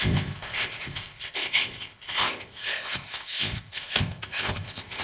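Sandpaper rubbed back and forth over the tip of a gas boiler's thermocouple, a scratchy rasp at about two strokes a second. The thermocouple is being cleaned because the boiler's gas valve keeps shutting off and the burner goes out.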